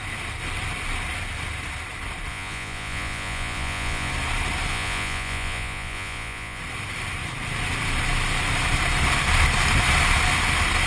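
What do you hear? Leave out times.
Motorcycle riding along a road: wind rushing over the bike-mounted microphone, with the engine running underneath as a steady low rumble.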